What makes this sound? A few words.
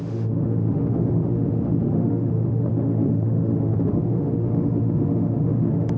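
aircraft engine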